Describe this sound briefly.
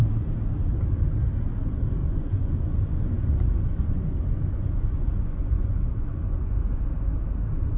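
Steady low road rumble inside a moving car's cabin: tyre and engine noise at driving speed.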